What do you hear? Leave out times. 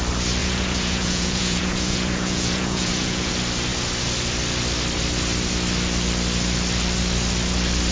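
Steady hiss with a low electrical hum made of several steady tones: the empty audio line of a broadcast recording, with no voice on it.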